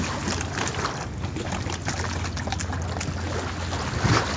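Venetian lagoon water sloshing and splashing irregularly against stone steps at high tide (acqua alta), over a steady low hum.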